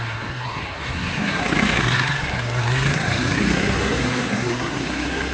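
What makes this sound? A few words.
engine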